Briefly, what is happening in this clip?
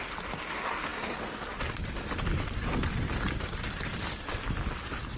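Mountain bike descending a rough dirt trail, with its tyres and frame rattling and knocking over rocks and roots under a steady rumble of wind on the microphone.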